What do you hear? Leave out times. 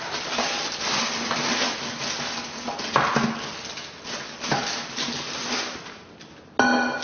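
Parchment paper crinkling and rustling, with scraping, as a water bottle is pressed and pushed over it to compact muesli mixture into a baking tray.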